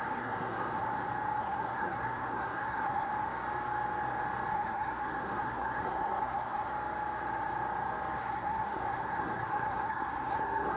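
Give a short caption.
A 2008 Mepaco dual ribbon blender running with its trough empty. The electric drive motor and gearbox give a steady whine, one strong tone with a fainter higher one over a low hum.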